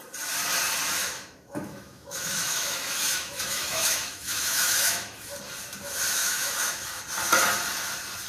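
Metal screed straightedge dragged back and forth over wet cement subfloor mortar, a gritty scraping in repeated strokes as the fresh screed is levelled.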